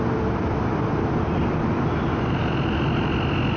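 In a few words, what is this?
bird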